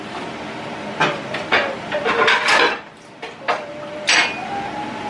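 Kitchenware clinking and knocking: dishes, bowls and utensils handled on a worktop, with about six sharp clatters, a few of them ringing briefly.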